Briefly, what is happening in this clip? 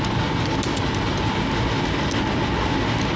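Computer keyboard typing: scattered, irregular key clicks over a faint steady background hiss.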